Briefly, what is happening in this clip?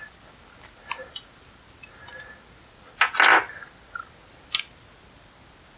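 Green plastic toy wheel hubs being snapped off a sprue (parts tree) and set down on a tabletop.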